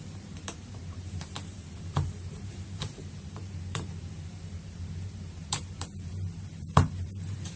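Plastic toy train track sections clicking and knocking as they are pushed and snapped together by hand: scattered sharp clicks about a second apart, the loudest two late on, over a faint steady low hum.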